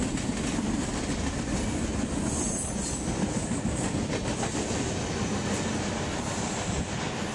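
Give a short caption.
Freight cars of a manifest train rolling past close by: a steady rumble of steel wheels on rail with a clickety-clack over the rail joints.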